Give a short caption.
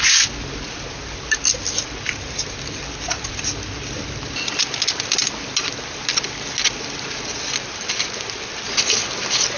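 Metal camping gear being handled in the snow.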